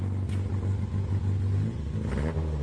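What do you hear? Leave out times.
Toyota Starlet KP61's four-cylinder engine running through its newly fitted Spoon Sports muffler, the exhaust note steady and loud.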